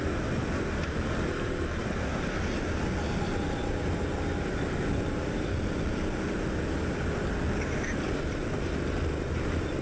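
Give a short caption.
Go-kart engine at race pace, heard from on board, its pitch rising and falling as the driver accelerates out of corners and lifts into them. A constant low rumble runs underneath.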